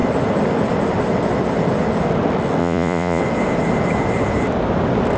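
A river's whitewater rapids rushing steadily.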